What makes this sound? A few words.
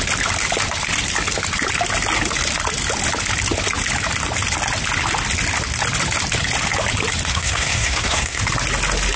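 fountain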